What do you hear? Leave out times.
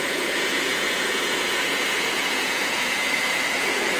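Handheld hair dryer running steadily on its hot, high setting, blowing close against a refrigerator's control panel: an even rush of air with a thin steady whine over it.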